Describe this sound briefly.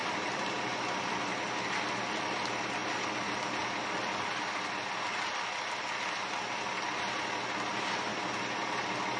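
Ready-mix concrete truck's diesel engine running steadily while concrete is discharged down its chute.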